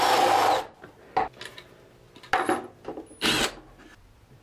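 Cordless drill running as it bores through wood, stopping abruptly a little under a second in. A few short, sharp sounds follow as the drill is handled.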